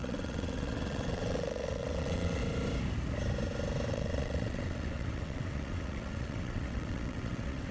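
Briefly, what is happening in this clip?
Honda Transalp 700's V-twin engine heard from on board while riding, under a steady rumble of wind.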